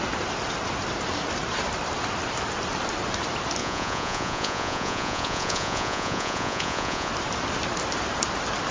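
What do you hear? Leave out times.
Steady hiss of rain with scattered faint ticks of drops.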